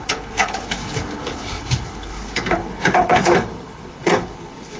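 Front cover panel of a Baxi combi boiler being handled and fitted back onto the casing: a scatter of light clicks and knocks, densest about three seconds in, with one more knock a second later.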